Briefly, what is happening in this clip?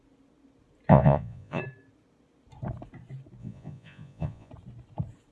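Kitchen utensils against a stainless steel mixing bowl.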